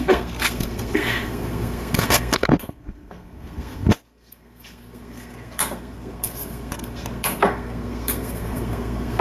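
Scattered light taps and knocks of a small cat toy ball being tossed onto and bouncing about a carpeted cat tree, with one sharper knock about four seconds in.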